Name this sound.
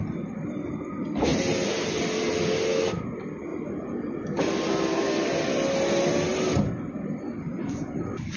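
power window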